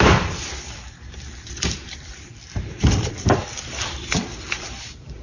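A firm block of cold-process soap knocked down onto a cutting board: two sharp knocks about half a second apart, the loudest sounds here. Several lighter knocks and taps follow as the block is shifted by hand and a knife is picked up.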